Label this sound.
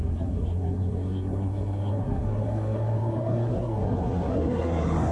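motorcycle engine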